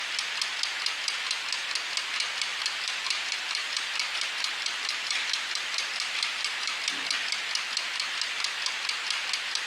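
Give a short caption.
Mechanical wind-up kitchen timer ticking.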